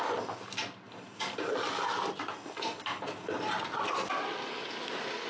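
Chicken pieces being mixed by hand in wet masala paste inside an aluminium pressure cooker: irregular wet squelching and rustling with small knocks against the pot, settling into a steadier hiss for the last couple of seconds.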